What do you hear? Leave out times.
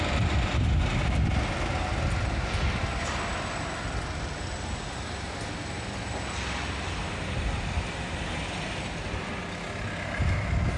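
City street traffic: vehicles passing in a steady wash of noise, with a few low gusts of wind buffeting the microphone.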